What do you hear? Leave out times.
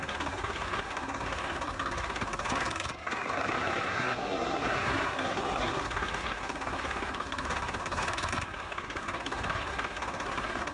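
Engine sound of a miniature model walking tractor: a steady, fast knocking chug like a small engine idling, changing abruptly at a few points.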